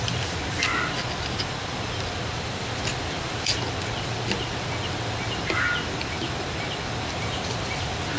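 Light metal clicks and taps of a small slide caliper being closed on and handled with an expanded bullet, with one sharp click about three and a half seconds in, over a low steady hum.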